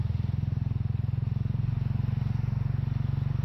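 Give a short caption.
KRY 200 dirt bike's engine running steadily at low speed as it wades through floodwater, with water washing and splashing off the front wheel.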